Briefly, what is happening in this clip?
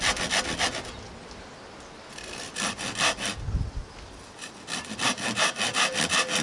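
Handsaw cutting across a thin strip of light softwood pallet wood in quick, rhythmic back-and-forth strokes, making the shallow cuts for a notch.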